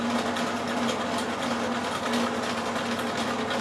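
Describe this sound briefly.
Planetary mixer running, its motor and gearbox giving a steady hum over a fast rattle as the wire whisk turns in the stainless steel bowl of mixture.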